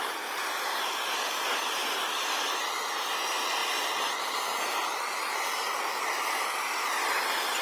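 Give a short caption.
Gas blowtorch flame hissing steadily as it singes the skin of a plucked whole chicken.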